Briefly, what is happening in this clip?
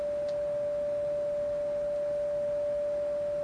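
A steady 585 Hz sine test tone from a loudspeaker driving a duct.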